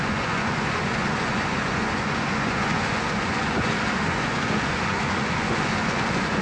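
Steady road noise inside the cabin of a car moving along a highway: even tyre and wind rush with a constant low engine drone underneath.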